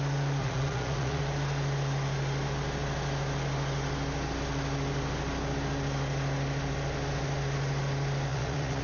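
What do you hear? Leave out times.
Toro Z-Master 4000 zero-turn mower running at mowing speed with its blades engaged: a loud, steady, constant low engine hum with no changes in pitch.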